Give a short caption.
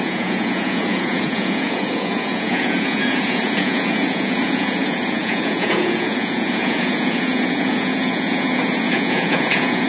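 Heavy diesel machinery running steadily, a constant engine drone with no revs or knocks.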